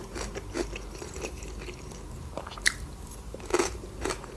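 Close-miked chewing of crunchy fresh cucumber, with irregular wet crunches, the sharpest about three seconds in and another near the end.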